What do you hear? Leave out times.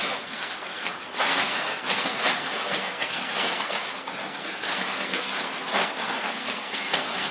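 Brown kraft packing paper rustling and crinkling as kittens pounce on and tunnel through it. It comes in irregular flurries.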